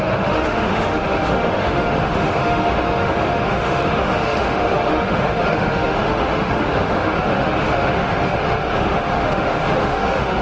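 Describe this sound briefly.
Steady running noise inside the passenger car of an ET2M electric multiple unit travelling at speed: wheels on the rails and the car's motion, with a faint steady hum over it.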